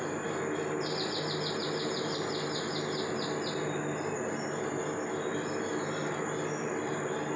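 Outdoor chirping ambience: faint repeated chirps throughout, with a louder run of about a dozen quick, evenly spaced chirps, about five a second, from about a half to three and a half seconds in. Under it run a thin steady high whine and a low steady hum.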